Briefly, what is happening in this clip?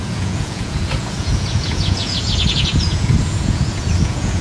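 Steady low rumble of outdoor ambience.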